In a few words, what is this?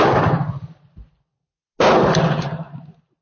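pistol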